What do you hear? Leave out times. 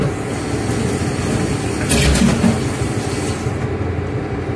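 Steady low rumble and hum in a kitchen.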